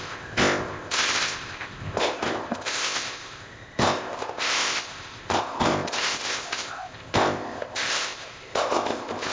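Fireworks going off overhead in a quick series of loud bangs, about one a second, each trailing off over about a second.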